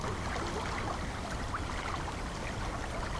Anyksciai, Lithuania, listening to river Sventoji
Standing on a trail path and listening to river Sventoji
Utenos apskritis, Lietuva, 1 November, 16:45